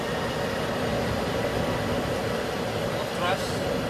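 Boeing 737-900ER's CFM56-7B engines at takeoff thrust, with the rumble of the wheels rolling down the runway: a steady noise heard inside the cockpit during the takeoff roll. A brief rising sound comes about three and a half seconds in.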